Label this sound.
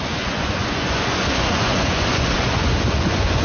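ocean waves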